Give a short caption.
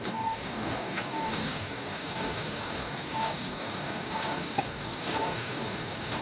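The strike train of a Korean-made Montgomery Ward 30-day schoolhouse clock movement running through eleven strikes.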